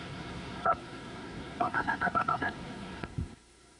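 DTMF touch-tone cue tones recorded on a Disney VHS tape, sounding the sequence '2 1#D621B': a single tone about a second in, then a quick run of seven short tones, about seven a second, over tape hiss and a low hum. Near the end a click sounds and the hiss cuts off as the recording ends.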